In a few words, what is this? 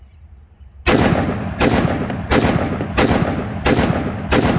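rifle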